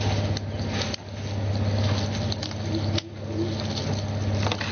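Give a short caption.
An engine running steadily with a low hum under loud, even rushing noise, broken briefly a few times.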